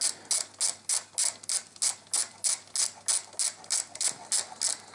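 Hand ratchet driving a 5 mm hex bit, clicking steadily at about three even clicks a second as a small bolt is wound out.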